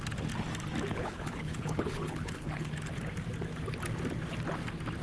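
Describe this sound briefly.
Electric trolling motor of a motorized fishing kayak running with a steady low hum, under wind and water noise, with scattered light clicks.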